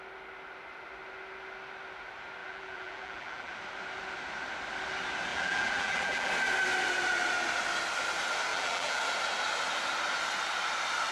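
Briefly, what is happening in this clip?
Electric freight train passing close by.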